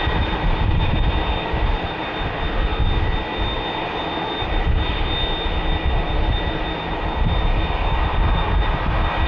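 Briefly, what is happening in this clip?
Airbus A320-214's CFM56 turbofan engines running at low taxi thrust as the jet turns onto the runway: a steady jet whine with thin high tones, some slowly sliding in pitch, over an uneven low rumble.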